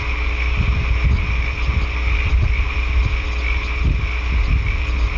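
Steady electrical hum and hiss from a nest-box camera's microphone, with scattered soft low thuds.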